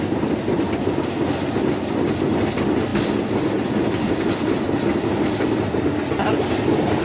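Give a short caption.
Amusement-park ride train running steadily along its elevated track, heard from on board, with a couple of brief knocks from the cars along the way.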